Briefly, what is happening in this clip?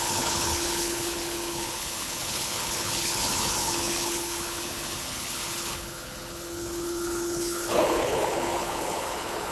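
Carpet-cleaning extraction wand sucking and hissing steadily over carpet, with a steady hum underneath from the extractor machine.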